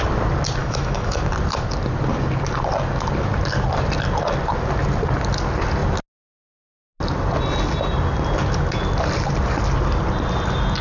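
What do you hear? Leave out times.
Close-up eating sounds.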